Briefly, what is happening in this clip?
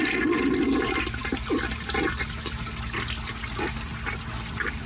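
1955 Eljer Duplex toilet flushing from an overfilled tank.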